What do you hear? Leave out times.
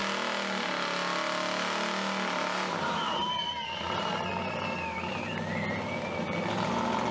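Big American cars revving hard one after another for burnouts, engine pitch rising and falling in repeated sweeps over a noisy haze of spinning tyres.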